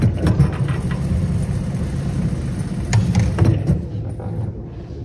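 A low, steady rumble with scattered clicks and light rattles, dying away about halfway through, then a short rush of noise near the end.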